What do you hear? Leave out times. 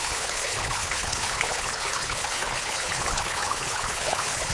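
Steady rush of flowing creek water.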